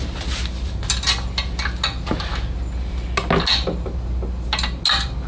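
Small metal engine parts and tools clinking and tapping as they are handled: a scatter of short, sharp clicks, with a few louder clanks in the second half.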